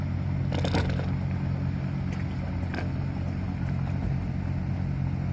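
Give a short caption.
Diesel engine of a Caterpillar 302.7D mini excavator running steadily.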